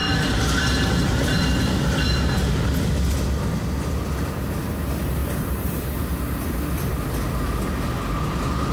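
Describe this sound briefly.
Norfolk Southern freight train passing close.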